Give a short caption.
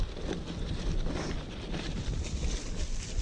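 Mountain bike riding down a leaf-covered dirt trail: tyres rolling through fallen leaves with the bike rattling over bumps, and a steady low rumble of wind on the camera microphone.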